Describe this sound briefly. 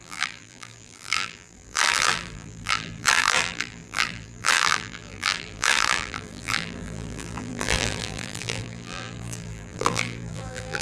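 Handheld price-labeling gun clacking as its trigger is squeezed.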